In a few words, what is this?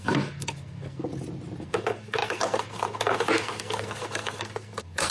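power tool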